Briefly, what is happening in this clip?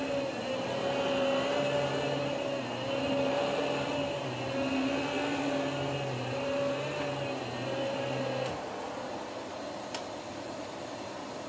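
Riccar Pizzazz canister vacuum running with its motorised power head pushed back and forth over carpet, a whiny pitch that wavers with each stroke.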